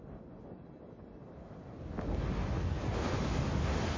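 Wind and rough sea: a low, rushing rumble that swells louder about two seconds in.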